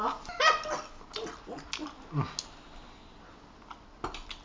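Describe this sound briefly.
Short bits of talk and laughter at a meal table, with sharp clicks of spoons and chopsticks against bowls and plastic containers.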